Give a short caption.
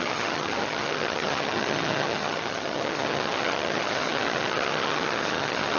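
Typhoon floodwater rushing down a flooded village street in a steady roar of water.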